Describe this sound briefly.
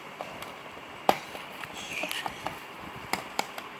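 Small plastic toy chair and playset pieces clicking and tapping as they are set in place: a scatter of light knocks.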